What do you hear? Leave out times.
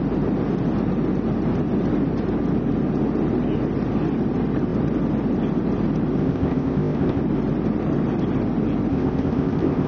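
Loud, steady cabin noise of an aircraft in flight: an even rushing drone.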